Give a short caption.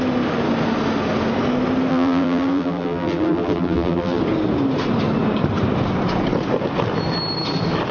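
Garbage truck running at the curb, a steady drone with a whine that rises and falls in pitch.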